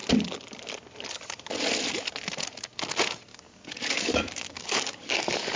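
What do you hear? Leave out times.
Plastic zip-lock bags crinkling as food packs are handled and lifted out of a Yeti Hopper 18 soft cooler, along with its stiff zipper being dragged open. Irregular rustling comes and goes.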